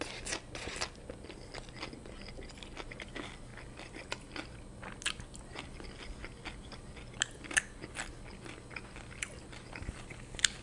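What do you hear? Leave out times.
A bite into a crisp hard-shell corn taco: one loud crunch.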